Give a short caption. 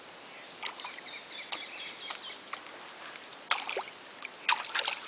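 Streamside ambience: a steady hiss of moving water.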